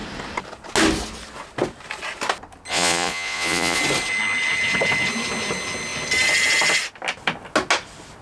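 Cordless drill-driver running for about four seconds, backing out a screw from a van's interior trim panel, with a steady whine that gets louder just before it stops. A sharp crack comes about half a second in, and a few sharp clicks follow the drill.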